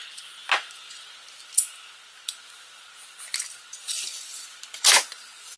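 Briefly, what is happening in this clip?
Small metal parts of a vintage Sears Kenmore hair dryer clicking and rattling as they are handled and taken apart by hand, the coiled heating element and housing among them.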